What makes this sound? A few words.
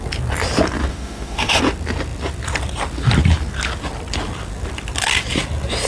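snack crunching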